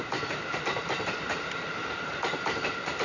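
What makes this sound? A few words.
steam train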